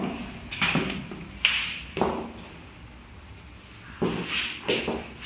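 Footsteps with a few sharp knocks and clicks, irregular and grouped in two bursts, as someone moves about a bare room.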